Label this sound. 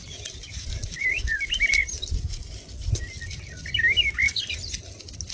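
bird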